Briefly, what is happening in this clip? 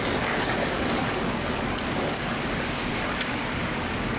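NYC subway train running on an elevated steel track as it pulls away from the station, a steady rumble.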